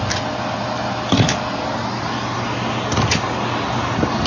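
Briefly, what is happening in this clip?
Shark vacuum cleaner running steadily over carpet with its brushroll, a steady whine over the motor noise. Small beads and debris crunch and click sharply at scattered moments as they are sucked up.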